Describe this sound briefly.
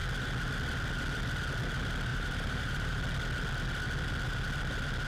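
Indian 101 Scout's side-valve V-twin engine running steadily at road speed, loud and unchanging, with a steady high-pitched whine over it.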